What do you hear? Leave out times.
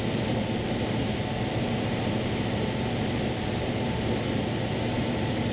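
Cessna 172's piston engine and propeller running steadily in flight, heard from inside the cabin as a constant drone over a hiss of airflow.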